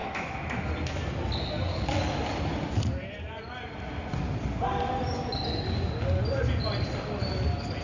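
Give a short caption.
Players' voices calling out loud and echoing in a large sports hall, with running footfalls and short high squeaks of trainers on the wooden court during play.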